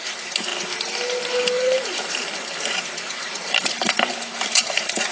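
Light clicks and taps of a metal M.2 heatsink and SSD being handled and pressed together on a desk. There is a cluster of sharp clicks between three and a half and four and a half seconds in, and a faint rising tone early on.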